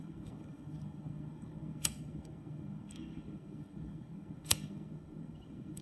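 Two single sharp clicks about two and a half seconds apart, over a faint steady low hum.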